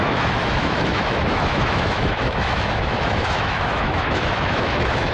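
Steady wind rush buffeting a GoPro's microphone on a KTM 390 Duke cruising at about 100 km/h, with the bike's single-cylinder engine running underneath.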